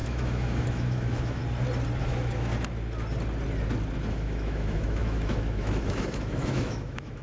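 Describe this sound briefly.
Car engine and tyres on a rough dirt road, heard from inside the cabin.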